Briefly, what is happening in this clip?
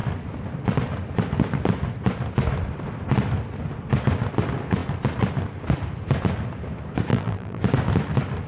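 Aerial fireworks shells bursting in quick succession.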